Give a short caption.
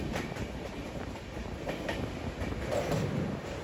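Indian Railways passenger train running at speed, heard from an open coach door: the wheels clatter over rail joints in a steady rush.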